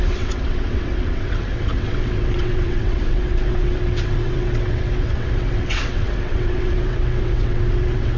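A steady low mechanical hum with a faint steady higher tone over it, and a faint click about six seconds in.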